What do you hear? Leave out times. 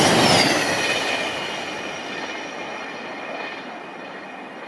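CrossCountry diesel passenger train passing close by at speed.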